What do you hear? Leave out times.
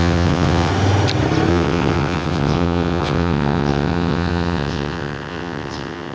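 Yamaha Road Star Warrior's V-twin engine idling with a steady beat.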